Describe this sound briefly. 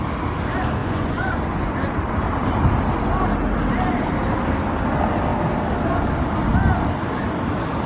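Road traffic noise on a city street.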